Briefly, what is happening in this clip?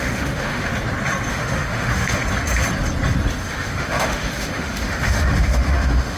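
Bombardier Flexity 2 tram passing close by, its wheels clicking over the rail joints and pointwork, with two heavier rumbles as the bogies roll past.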